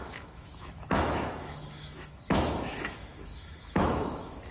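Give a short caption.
Sledgehammer blows on a concrete floor, breaking it up.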